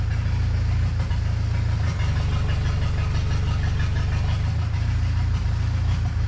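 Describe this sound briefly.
Diesel engine of a Komatsu PC60-5 excavator running steadily at idle.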